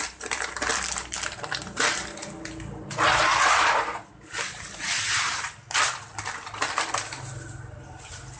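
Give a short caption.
Plastic packet of groundbait powder crinkling and rustling as it is handled and shaken out over bait mix in a plastic basin. Irregular crackles throughout.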